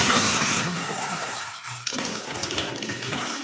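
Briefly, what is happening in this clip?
Tap water running into a stainless steel sink and splashing over a heap of live mud crabs.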